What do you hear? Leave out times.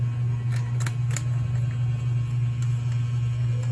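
A few sharp plastic clicks as the Acer E5-476G laptop's bottom cover is pressed and snapped into place, over a steady low hum.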